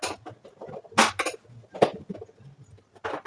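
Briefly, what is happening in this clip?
Irregular small clicks, taps and knocks as gloved hands handle a wall-mounted consumer unit, its enclosure and circuit breakers.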